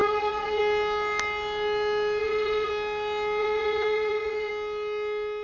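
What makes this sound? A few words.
siren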